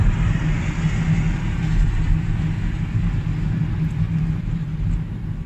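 Steady low rumble of engine and tyre noise heard inside a moving car's cabin.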